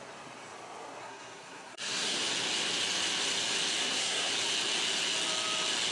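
About one and a half seconds in, a loud power cutting tool starts abruptly and runs steadily with a high-pitched whine.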